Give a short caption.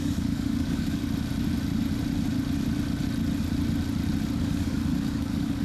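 Large inline-four motorcycle engines idling steadily, a low, even exhaust note with no revving.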